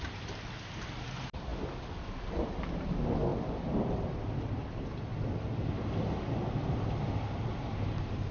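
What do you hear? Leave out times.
Steady rain hissing down on wet pavement and roofs.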